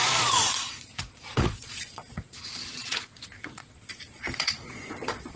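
Dremel rotary tool spinning a buffing wheel loaded with polishing compound at a steady whine, switched off about half a second in and winding down. After that come a few light clicks and knocks as the metal locomotive chassis is handled and the tool is set down.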